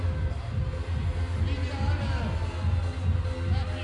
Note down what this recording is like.
karnevalszug mit balkonanimateur in ratingen am rosenmontag, project: social ambiences/ listen to the people - in & outdoor nearfield recordings